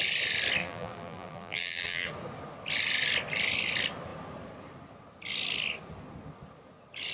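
A bird giving harsh, rasping calls six times, each about half a second long, the third and fourth close together as a pair. A steady low background noise lies beneath them.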